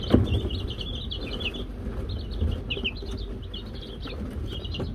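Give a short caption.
A brood of Wyandotte chicks peeping continuously, a dense stream of high-pitched cheeps, with a few soft knocks scattered through.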